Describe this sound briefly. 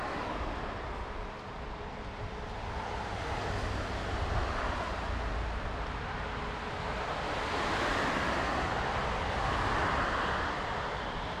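Wind rushing and buffeting over an action camera's microphone as a bicycle rides along a smooth asphalt path, with rolling road noise underneath. The rumble rises and falls in several swells.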